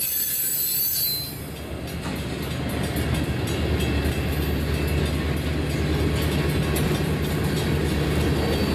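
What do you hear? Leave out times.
Freight train of tank cars rolling past: a steady rumble of steel wheels on rail, with brief high-pitched wheel squeals a few times.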